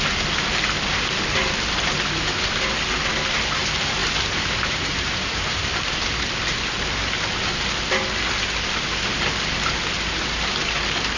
Light rain outside, water drips, dishes clack in the kitchen. Rain intensifies and clears again. Bird chirps.
Zoom H2n, 2CH, set on a shelf near open balcony door.
Hlavní město Praha, Praha, Česká republika